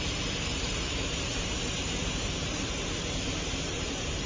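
Steady background noise: an even hiss with a faint low hum underneath, unchanging throughout.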